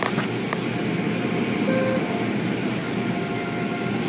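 Automatic tunnel car wash running: soft-cloth brushes and hanging cloth curtains sweep over a vehicle under water spray, making a steady rushing noise. A few short knocks come in the first second.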